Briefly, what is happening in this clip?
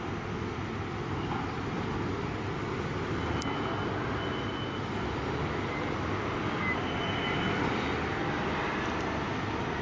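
Steady machinery din of a working container terminal.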